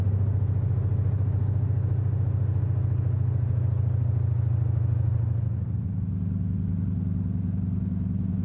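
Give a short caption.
De Havilland DHC-2 Beaver floatplane's radial engine and propeller running hard, heard from inside the cabin during the takeoff run on the water: a loud, steady low drone.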